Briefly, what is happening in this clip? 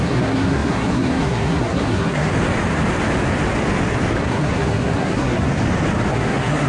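Rain-swollen mountain creek rushing through a canyon in flood, a steady loud wash of water.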